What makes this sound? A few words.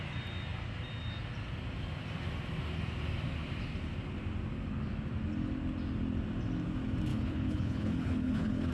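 vehicle engine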